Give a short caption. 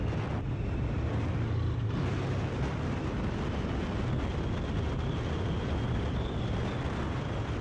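Motorcycle engine running at road speed, with the steady rush of wind and road noise over the microphone.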